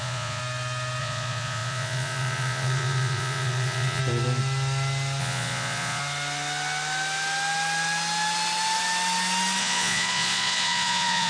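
Dell PowerEdge R710 server fan spinning up as a fan controller raises it from about 7,000 to nearly 10,000 RPM. It gives a whirring whine that climbs steadily in pitch, peaks near the end and starts to ease.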